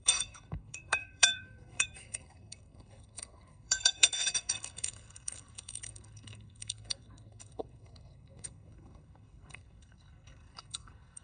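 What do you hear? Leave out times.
Fork and chopsticks clinking against a plate of sliced steak.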